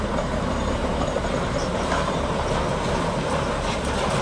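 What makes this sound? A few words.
bulldozer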